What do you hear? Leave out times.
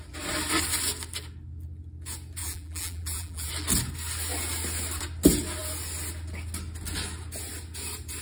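Foam block and cardboard being handled and slid into place.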